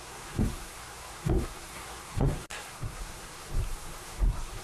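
Heavy, dull thumps, six of them in five seconds at uneven intervals, from a person's vigorous body movements while acting out the squash.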